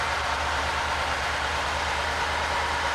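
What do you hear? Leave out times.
A 2006 Yamaha Roadliner's 1854 cc air-cooled V-twin idling steadily.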